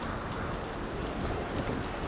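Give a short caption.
Wind buffeting the microphone of a moving bicycle, a steady low rumble mixed with the noise of city traffic.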